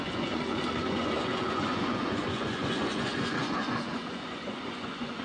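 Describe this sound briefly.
Electric-hauled container freight train rolling past close by: a steady rumble with a dense clatter of wagon wheels on the rails, swelling and easing as the wagons go by.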